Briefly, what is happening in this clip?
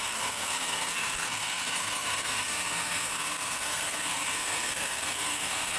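Large band sawmill blade running and cutting lengthwise through a teak log, a steady mechanical saw noise.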